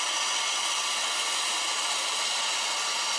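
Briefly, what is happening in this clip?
Gas torch flame burning steadily with a constant hissing rush while it heats recovered silver in a crucible to melt it down.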